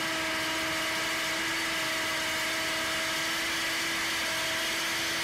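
Cordless 21V hammer drill in concrete mode boring into a concrete block: the motor runs at a steady high whine under loud, dense drilling noise, without letting up.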